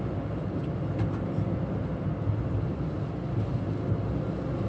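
Car driving on a wet road in the rain: a steady low engine and road rumble with a fainter hiss from the tyres on wet tarmac.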